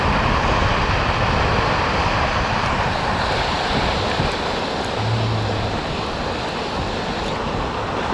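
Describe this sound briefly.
Steady rushing noise of wind and moving water around a boat.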